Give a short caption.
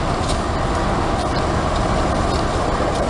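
CC206 diesel-electric locomotive engine running as the locomotive rolls slowly along the track: a steady, loud rumble with a few faint clicks over it.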